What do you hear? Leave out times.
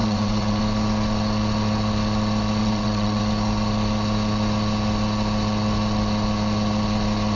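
Yamaha MT-09 Tracer's inline three-cylinder engine running through an Akrapovic exhaust, holding a steady engine speed with no gear changes or revving. Wind noise sits underneath it.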